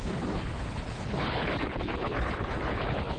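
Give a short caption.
Wind buffeting the microphone over the running engine and road noise of a pickup taxi, heard from its open back while it drives.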